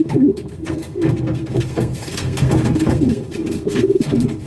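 Racing pigeons cooing in a loft, a run of low, wavering coos one after another. This is the courtship cooing of birds just paired for the breeding season.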